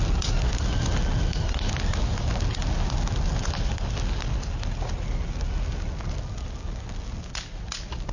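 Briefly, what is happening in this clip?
Fire crackling: scattered sharp pops over a low rumble, fading out gradually.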